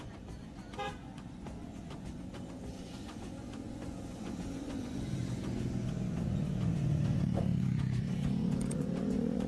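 Road traffic: a motor vehicle's engine passes close, growing louder about halfway through and staying loud. A vehicle horn gives a short toot about half a second in and a longer beep near the end.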